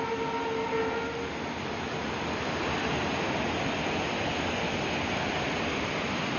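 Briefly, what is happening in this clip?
Steady rushing roar of a large waterfall.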